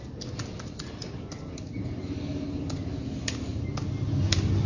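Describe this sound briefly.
Typing on a MacBook Air keyboard: scattered, uneven key clicks.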